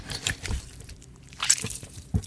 Blood Gush and Squelch
Sounds of blood/flesh being squeezed, gushing and squelching. Created by squeezing watermelon innards.